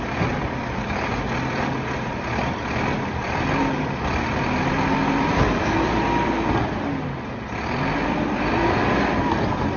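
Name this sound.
garbage truck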